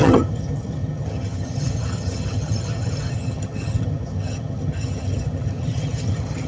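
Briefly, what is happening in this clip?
Dishes being hand-washed in a stainless steel sink: several bursts of ceramic clattering and sponge scrubbing.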